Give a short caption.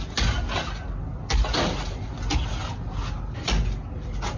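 A mattock and a hoe striking packed earth and broken brick rubble in hand digging.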